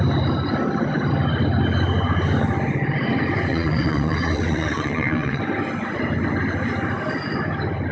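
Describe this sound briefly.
Aurizon coal train going by.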